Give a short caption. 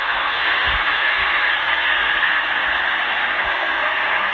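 Football stadium crowd noise, a steady even din with no single voice standing out, heard dull and thin as through a television broadcast.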